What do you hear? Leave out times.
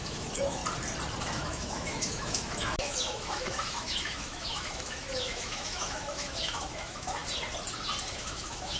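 Water dripping and trickling.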